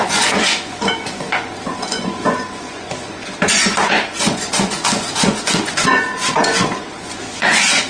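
Kitchen knife cutting courgette on a wooden chopping board: irregular knocks of the blade on the board, with a few clinks of kitchenware and a louder scrape near the end.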